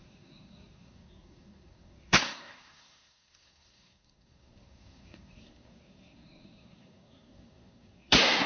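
Two sharp shots from a Ruger 10/22 semi-automatic .22 LR rifle firing CCI Stinger rounds, about six seconds apart. The second is louder and fades out more slowly.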